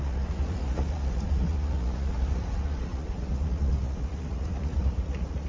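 Heavy rain beating on a moving vehicle, heard from inside the cab, over a steady low rumble of engine and road noise.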